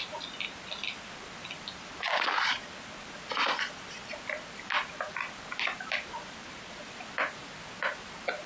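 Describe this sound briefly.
A kitten licking and grooming its fur: quiet, irregular soft clicks and rustles.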